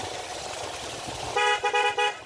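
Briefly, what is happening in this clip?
Motorcycle running along at riding speed.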